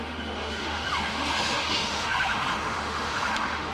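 Emergency vehicle siren in the street, with a falling sweep about a second in, then a wavering wail for a couple of seconds.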